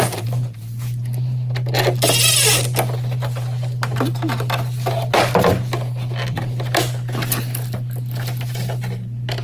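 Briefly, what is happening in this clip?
Cordless drill-driver driving screws into a plastic roof-fan housing, in several short runs with the motor pitch rising and falling. A steady low hum follows.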